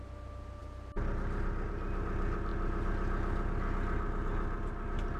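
Narrowboat's diesel engine idling steadily, coming in suddenly about half a second in.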